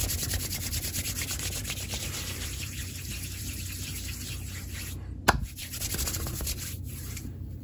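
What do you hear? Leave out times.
Hands rubbing and brushing right against the microphone, over the low steady hum of a running washing machine.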